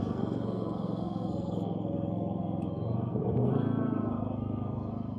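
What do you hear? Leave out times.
Predator 5000 inverter generator's engine running just after being restarted on fresh gasoline, having run out of fuel.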